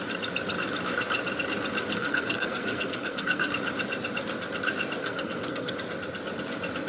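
Small K-Dee Steam alpha-type Stirling engine running after heating up: its pistons and flywheel linkage make a faint, fast, even ticking rattle.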